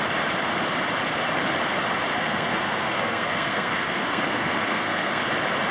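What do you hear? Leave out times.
Mountain torrent rushing over boulders.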